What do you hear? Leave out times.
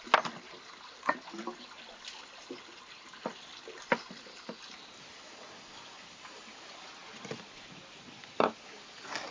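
Thick red sauce worked with a wooden spoon in a wooden bowl, in two spells of wet mixing and sloshing, with scattered light clicks and knocks of spoons and clay spice bowls between.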